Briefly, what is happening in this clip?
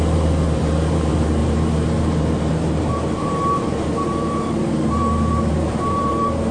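Bobcat S770 skid-steer loader's diesel engine running steadily as the machine moves hay bales.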